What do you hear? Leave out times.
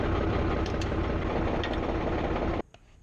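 Tractor diesel engine running.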